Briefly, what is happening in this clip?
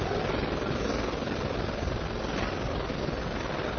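Steady background hum and hiss of a hushed snooker arena.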